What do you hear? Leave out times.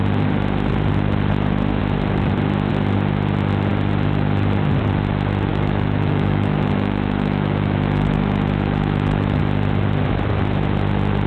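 FPV racing quadcopter's electric motors and propellers running in flight, a steady multi-tone buzz through the narrow-band onboard audio.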